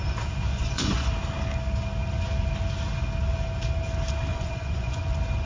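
Steady low room rumble with a faint steady hum, broken about half a second in by one sharp clack as a hot glue gun is set down on a metal tray, then a few faint handling clicks as foam pieces are pressed together.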